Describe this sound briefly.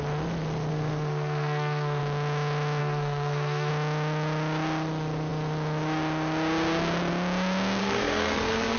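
Sports car engine heard from an onboard camera while lapping a race track, running at a fairly steady pitch with small dips and rises.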